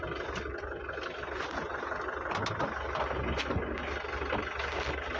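Ambulance van's engine running and road noise heard from inside the cab while driving, with a few sharp clicks around the middle.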